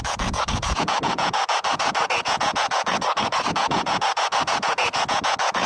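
Spirit box (SB7) sweeping through radio frequencies: a loud, choppy hiss of static broken about nine times a second, with brief low fragments between the sweeps.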